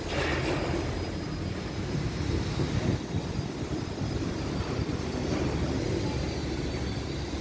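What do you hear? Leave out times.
Heavy diesel vehicle engine running with a steady low rumble.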